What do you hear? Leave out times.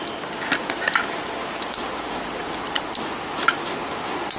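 Light metallic clicks and taps from a small coil-spring battery contact and hand tools being handled.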